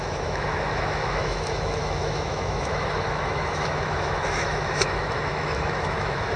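Komatsu PW180 wheeled excavator's diesel engine running steadily at idle, with one short sharp click about five seconds in.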